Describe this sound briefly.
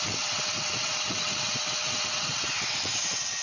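Table saw running and crosscutting small hardwood strips into short segments on a crosscut sled.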